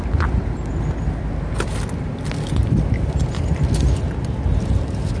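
A person chewing blackberries with scattered soft clicks and leaf rustling from picking among bramble leaves, over a low steady rumble.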